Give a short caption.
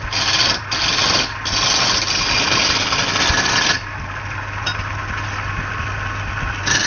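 Wood lathe turning a large wooden blank while a hand-held chisel cuts it: a coarse scraping hiss that surges and eases in quick irregular strokes as the tool is pressed in, over the steady hum of the lathe motor.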